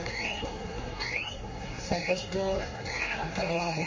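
Spectators whistling again and again, short rising swoops about once a second, over crowd hubbub and voices.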